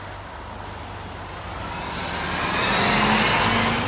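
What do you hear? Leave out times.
Street traffic with a Nova Bus RTS diesel transit bus driving past.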